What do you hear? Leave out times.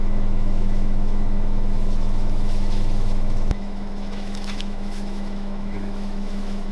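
Steady low electrical hum.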